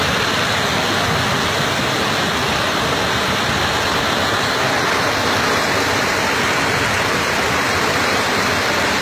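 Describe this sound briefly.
Wet-road tyre and car noise with rain, heard from inside a vehicle.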